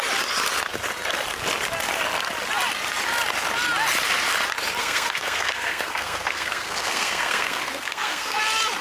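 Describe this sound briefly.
Outdoor ice hockey play: skate blades scraping on the ice and sticks clacking against the puck, with voices of players and onlookers calling in the background.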